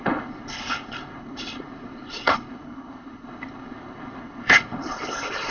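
A few sharp hand claps, the loudest about three-quarters of the way through, with soft hissing between them.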